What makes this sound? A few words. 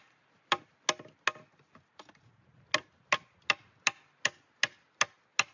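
hand tool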